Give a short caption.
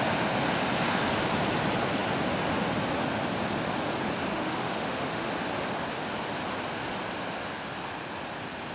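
Caribbean Sea waves breaking and surf washing over rocks and up the shore.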